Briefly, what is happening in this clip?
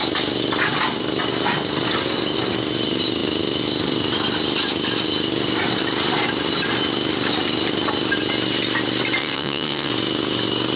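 Excavator's diesel engine running steadily under load, with scattered clanks and knocks from the machine at work.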